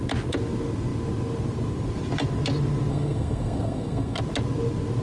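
Electric parking brake switch in a 2018 Alfa Romeo clicked three times, each a quick double click about two seconds apart, with a faint motor whir between clicks from the rear caliper parking-brake motors. The brake is being cycled a couple of times after the new rear pads went in, to make sure it applies and releases properly.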